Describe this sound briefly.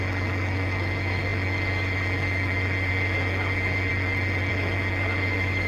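Cockpit sound of a CAP 10B's four-cylinder Lycoming piston engine and propeller running while the plane rolls on the ground.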